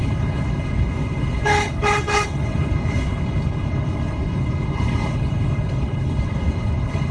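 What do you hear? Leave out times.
Semi-truck's engine and road noise heard from inside the cab, broken by long blasts of a single-tone horn.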